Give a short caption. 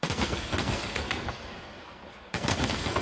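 Aerial firework shells bursting: a few faint pops.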